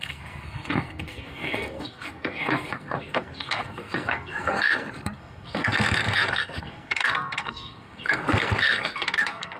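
Small motorcycle kick-started several times, the engine turning over without catching: its ignition gives no spark at the primary coil.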